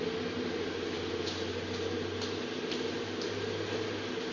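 Steady mechanical hum, with a few faint ticks.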